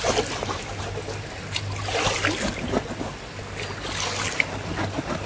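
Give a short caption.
Shallow stream running and trickling over gravel and stones, with a small cascade upstream; the water noise swells louder at a few moments.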